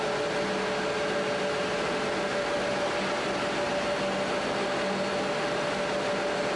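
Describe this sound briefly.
Loud, steady drone of an HDPE pipe extrusion line running.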